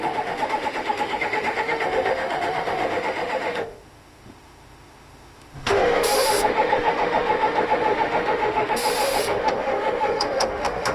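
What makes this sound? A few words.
diesel engine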